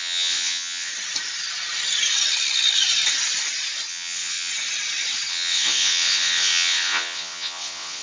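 Electric mitre saw running and cutting pallet wood, its motor whine rising and falling as the blade spins up and runs down through the cuts. A few sharp knocks come near the end before the noise stops.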